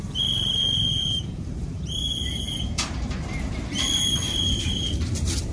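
Loaded ballast hopper wagons rolling slowly past with a low rumble, their steel wheels giving a high, steady squeal three times, each about a second long. A couple of sharp metallic clicks come in between.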